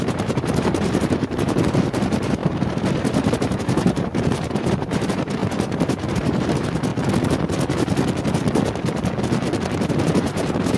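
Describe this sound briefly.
Regional train of n-Wagen coaches hauled by a Class 185 electric locomotive running at speed: a steady rush of wind and running noise with a dense, rapid crackling rattle.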